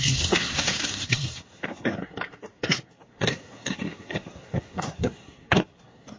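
Tap water running into a steel sink over a gas hob's pan support, stopping about one and a half seconds in. Then a string of about ten separate clinks and knocks as the black pan supports and burner parts are set back onto a glass-top gas hob.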